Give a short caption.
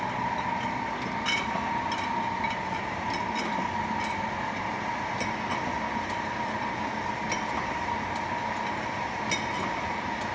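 Fimer RT12 monobloc wine-bottle filler and corker running steadily: an even machine hum with a steady high tone, with occasional sharp clicks and clinks as the glass bottles move through the carousel.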